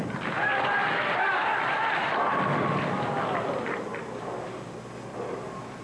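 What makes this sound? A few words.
bowling ball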